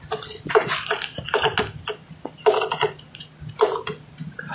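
A metal screwdriver clicking and rattling against the lawn mower engine's plastic carburetor cover while it is fitted back on, in short clusters about once a second, the loudest near the end.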